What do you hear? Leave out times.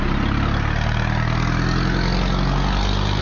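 Street traffic close by.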